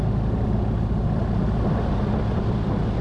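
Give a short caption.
Gyrocopter's piston engine running steadily on the ground while taxiing, an even hum with no change in pitch.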